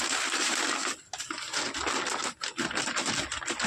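Thin plastic sheet crinkling in fast crackles as it is slowly peeled away from a wire mesh packed with white star composition, with two brief pauses.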